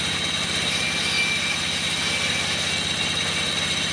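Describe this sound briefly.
Vertical band sawmill running steadily while timber is ripped into boards: a constant low hum with a high, even whine, and no pauses or changes in speed.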